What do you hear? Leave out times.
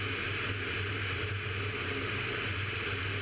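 Van's RV-9A light aircraft in flight: a steady drone from the piston engine and propeller, with an even hiss of rushing air.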